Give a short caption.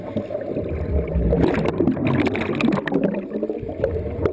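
Muffled underwater sound through a camera housing: a steady low rumble of moving water.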